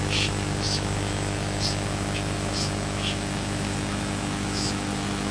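A person praying quietly under the breath, heard as faint whispered hissing s-sounds about once a second, over a steady electrical hum from the sound system.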